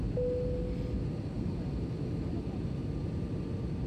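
Airbus A321 cabin noise during descent: the steady, loud drone of the jet engines and rushing airflow heard from inside the cabin. A short steady tone sounds for under a second about half a second in.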